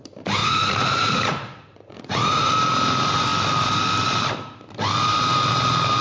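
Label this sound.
food chopper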